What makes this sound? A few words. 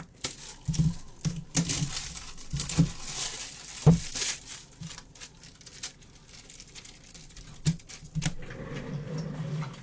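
wrapper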